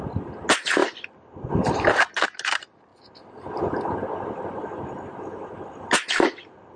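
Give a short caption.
Rifle shots heard at the paper target: sharp cracks in quick pairs and clusters, four groups in all, with a steady faint outdoor hiss between them.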